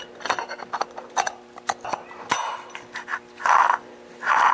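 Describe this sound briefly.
Light metallic clicks and clinks as a new steel spur sprocket clutch drum is turned by hand and seated over its needle cage bearing on a Stihl MS 250 chainsaw crankshaft.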